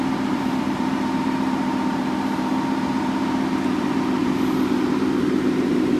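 A steady, even low hum over a faint hiss, unchanging throughout, like a motor or engine running.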